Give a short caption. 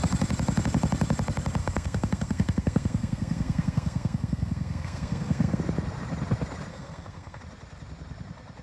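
Two Chinook tandem-rotor helicopters flying past.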